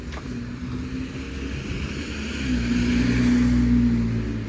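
A motor vehicle passing close by on the road: engine hum and tyre hiss swell to a peak about three and a half seconds in, then fade.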